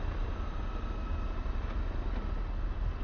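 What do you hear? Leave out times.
BMW R1150RT's boxer twin engine on the move in slow traffic.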